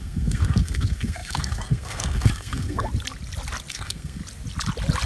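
Hands splashing and sloshing in shallow muddy water and rustling through wet straw at the edge of a bamboo fence fish trap, in irregular crackling strokes over a low rumble.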